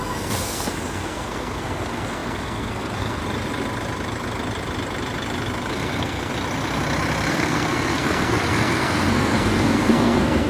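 Sleeper coach bus's diesel engine running as it pulls away and drives off, with a brief air hiss about half a second in. The engine rumble grows louder near the end.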